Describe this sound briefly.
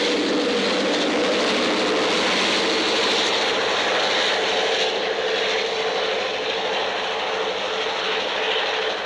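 Rio Grande EMD F9 diesel locomotives, their 16-cylinder two-stroke 567 engines running under load, pass close by with a loud, steady drone.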